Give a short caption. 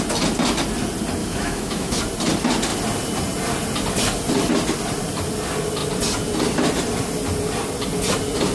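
Automatic polypropylene-film packaging machine running: a steady mechanical hum.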